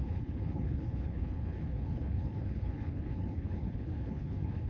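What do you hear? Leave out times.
Jet airliner cabin noise during the descent to landing: a steady rumble of engines and airflow over the lowered flaps, with a thin steady hum riding on top.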